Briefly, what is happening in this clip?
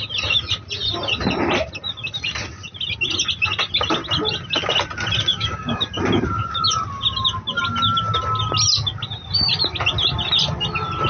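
A flock of week-old native chicks peeping constantly: many short, high chirps overlapping without a break.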